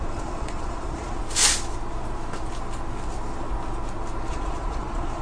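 Small handling sounds of a wooden rubber stamp and ink pad: a click near the start and a short, sharp rustle about one and a half seconds in, with a few faint ticks, over a steady low hum.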